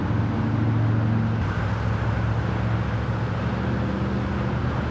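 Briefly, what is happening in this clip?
Road traffic with the steady low drone of an idling engine, which changes pitch abruptly a few times.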